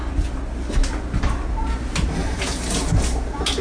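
Irregular light clicks and clatter of a kitchen knife being handled at the counter.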